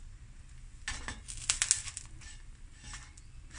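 Stainless steel frying pan: a short cluster of light clinks and scrapes as toasted bread is moved about in it, loudest about one and a half seconds in, with a few softer touches after.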